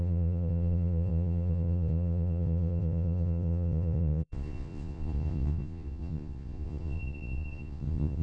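Cabin noise of a moving bus: a steady low engine drone, then, after a cut about four and a half seconds in, a rougher rumble of the ride. A short high beep sounds about seven seconds in.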